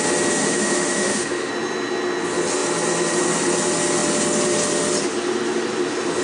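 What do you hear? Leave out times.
Klingelnberg C29 bevel gear cutting machine dry-cutting a spiral bevel gear.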